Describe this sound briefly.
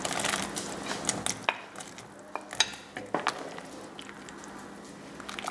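A spoon clinking and scraping against a cooking pot and a bowl as diced zucchini is tipped into the soup and stirred in: scattered light clicks.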